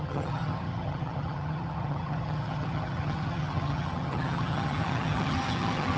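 Road traffic: vehicles passing, with a steady low engine hum under a wash of road noise. A fainter engine tone joins about five and a half seconds in.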